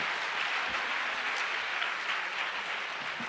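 Audience applauding in a large hall, the clapping slowly dying down.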